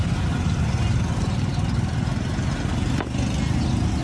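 Steady low rumble of motor traffic with a broad hiss over it, and a single sharp click about three seconds in.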